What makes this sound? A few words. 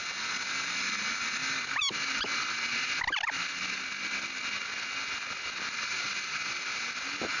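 drill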